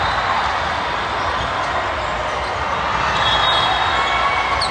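Steady hubbub of a busy volleyball gym: many voices talking at once across the hall, with a short squeak of a sneaker on the hardwood court near the end.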